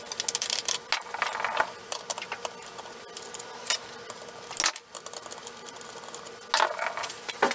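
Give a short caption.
Many quick, irregular clicks and clatters of small plastic and extruded-aluminium Unimat 1 toy lathe parts being handled, taken apart and fitted together on a workbench, over a faint steady hum.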